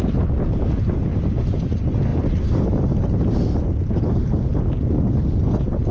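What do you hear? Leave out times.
Wind buffeting the microphone of a camera carried on a moving bicycle: a steady, loud low rumble.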